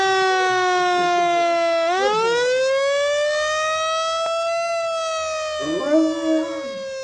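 Recorded fire-engine siren played over studio loudspeakers, wailing: its pitch sinks, climbs steeply for about three seconds from just past one and a half seconds in, then slowly falls again. A Dogo Argentino howls along with it near the end.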